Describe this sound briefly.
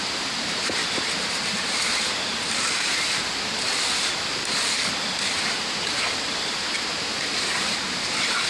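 Small steel trowel scraping and smoothing wet cement on stone steps, in short strokes.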